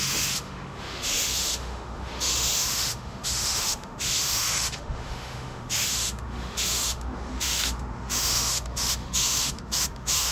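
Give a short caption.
Aerosol spray-paint can hissing in a long run of short bursts with brief gaps between them, as paint is sprayed onto rock.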